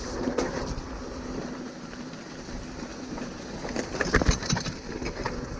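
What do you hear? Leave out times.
Hardtail mountain bike riding fast down a dirt trail: a steady rumble from the tyres, with frequent sharp knocks and rattles as the bike jolts over bumps, picked up by a microphone mounted on the bike.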